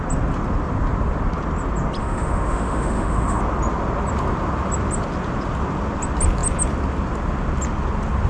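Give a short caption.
Outdoor ambience: a steady low rumble.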